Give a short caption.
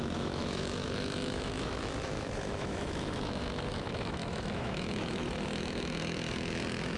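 Racing go-kart's four-stroke single-cylinder engine running hard, heard onboard, its pitch rising and falling with the throttle. Other karts' engines run close alongside.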